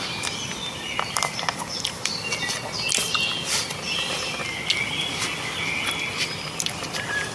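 Birds singing faintly in the background, with scattered clicks and crinkles of crackers and ration packets being handled. The loudest is a single sharp snap about three seconds in.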